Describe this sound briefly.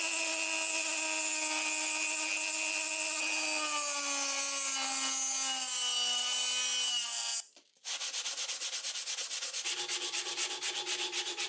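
A rotary tool with a small abrasive wheel grinding on an aluminium saw housing, its whine sagging slowly in pitch.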